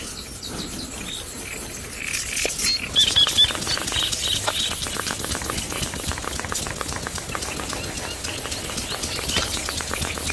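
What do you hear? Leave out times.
Small birds chirping in an ambient nature recording, over the scratchy rubbing of a paper-wrapped abrasive stick hand-polishing a damascus cleaver blade.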